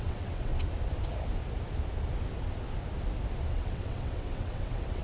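A small bird gives short, high, faint chirps, about six of them spaced roughly a second apart, over a low steady rumble of outdoor background noise. Two faint clicks come about half a second in.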